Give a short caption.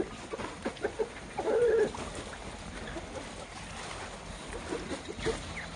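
Water splashing and sloshing as a person wades in a muddy pond, hauling up a submerged fine-mesh fish net. About five short, low calls stand out above it, the loudest sounds.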